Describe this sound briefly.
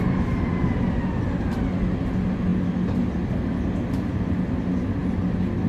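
Prague tram running slowly, heard from on board: a steady low rumble with a constant hum, and faint whines that rise and fall in pitch.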